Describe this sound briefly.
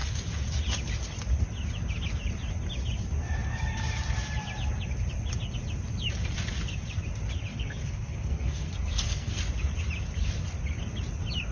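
Chickens foraging and clucking softly.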